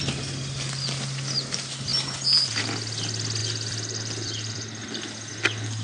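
Pasture ambience around grazing beef cattle: short high bird chirps repeat throughout, a fast high trill joins about halfway, over a steady low hum. A single sharp click comes near the end.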